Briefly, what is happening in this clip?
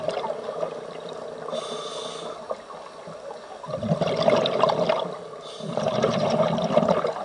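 Scuba diver breathing through a regulator underwater: a short hiss on each inhale.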